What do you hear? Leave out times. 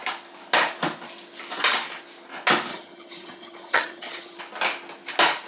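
Irregular plastic clicks, knocks and rattles as wiring connectors and the plastic control-module housing of a dishwasher are handled and pushed into place.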